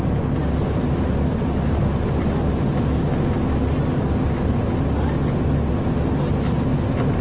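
Cummins ISL diesel engine of a 2007 Gillig Phantom transit bus running steadily, heard from inside the passenger cabin as an even low drone.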